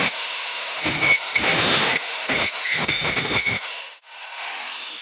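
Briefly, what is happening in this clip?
Angle grinder grinding steel, its disc biting the metal in a series of short passes.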